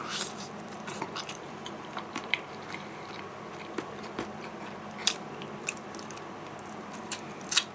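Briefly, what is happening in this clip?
A man eating Kentucky Fried Chicken with his fingers: scattered small lip smacks and chewing clicks as he picks meat off the bone and eats.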